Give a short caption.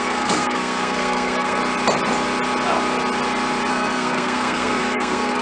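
Portable generator running at a steady speed, an even engine hum, with a few faint clicks.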